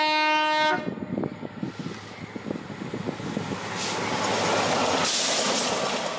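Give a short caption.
Several trains passing at speed, each sounding its horn.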